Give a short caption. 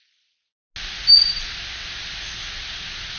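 Daurian redstart calling.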